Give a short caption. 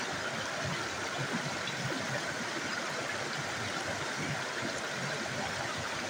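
Small rocky stream rushing and splashing steadily over boulders.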